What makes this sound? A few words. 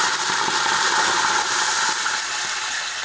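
water pouring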